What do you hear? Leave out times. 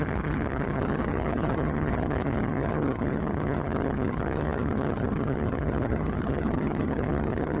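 Steady tyre, road and wind noise of a moving car heard from inside, with no engine note standing out.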